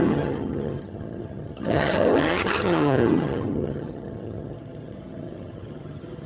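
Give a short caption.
Several supercar engines revving hard and passing by, in short clips cut one after another. The engine pitch climbs and falls steeply again and again. The last clip is a Mercedes-Benz SLS AMG's V8.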